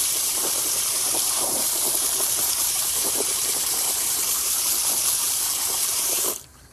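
Hose spraying a jet of water into a plastic tub of water onto grill grates: a steady rushing splash that cuts off suddenly near the end.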